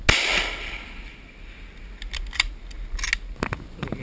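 A single hunting rifle shot, sharp and loud, its report dying away over about a second. A few quick clicks follow later.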